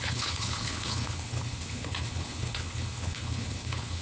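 A low pulsing hum under scattered light clicks and rustles of paper pages being handled.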